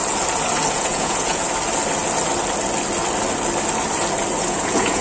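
Steady sizzling and bubbling of spiced gravy in a frying pan as pabda fish are laid into it to cook.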